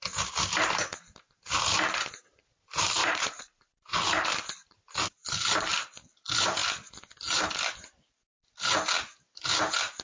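About a dozen crunching, scraping strokes, one roughly every second and each lasting most of a second: raw vegetables being worked by hand in food preparation.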